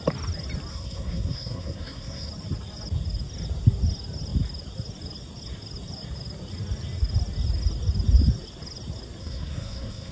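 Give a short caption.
Night insects chirping in a steady, high, pulsing trill, over a low rumble from the breeze on the microphone, with a couple of faint clicks.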